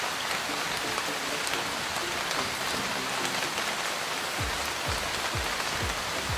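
Everclear poured from a bottle into a glass mason jar: a steady splashing pour. In the last two seconds there is a run of low thumps about every half second.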